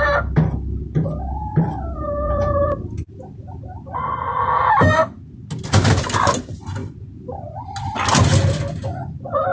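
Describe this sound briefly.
Hens clucking and calling, several separate calls.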